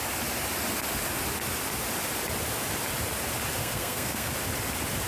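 Steady rushing and splashing of a big plaza fountain's water jets falling into its basin, with a low rumble underneath.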